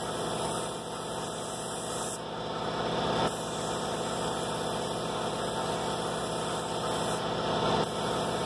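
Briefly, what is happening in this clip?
An air compressor runs loudly.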